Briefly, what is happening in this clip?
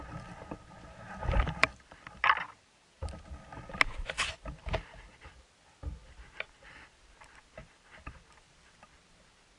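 Close rustling and knocking from camouflage clothing and gear as a seated hunter shifts his shotgun.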